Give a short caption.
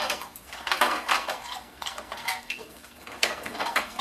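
Refrigerator-door ice dispenser releasing ice cubes as a Great Dane presses its lever with her head.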